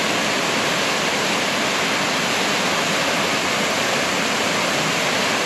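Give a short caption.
Whitewater of a river rapid rushing steadily through a standing wave, an even, unbroken water noise.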